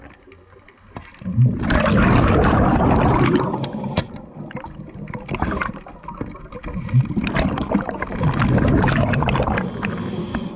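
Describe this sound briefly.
Scuba diver breathing through a regulator underwater: three long bursts of exhaled bubbles gurgling loudly, with quieter hiss and clicks between them.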